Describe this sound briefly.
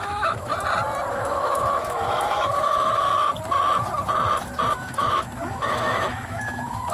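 A flock of caged laying hens clucking and calling over one another.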